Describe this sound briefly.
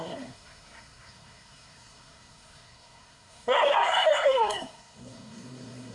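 Dogs barking.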